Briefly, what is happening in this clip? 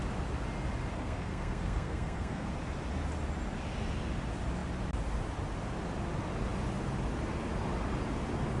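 Steady roar of dense city road traffic, an even hiss of noise with no single vehicle standing out.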